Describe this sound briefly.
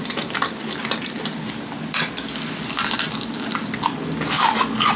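Chewing and biting of fried chicken wings.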